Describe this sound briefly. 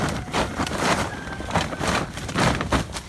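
A tarp rustling and crinkling in irregular bursts as it is handled and pulled straight, with a few sharper crackles.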